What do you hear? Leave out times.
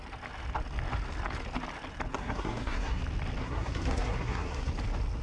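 Wind buffeting the microphone over the rattle and crunch of a mountain bike riding a rough dirt trail, with many sharp clicks and knocks from the tyres and bike.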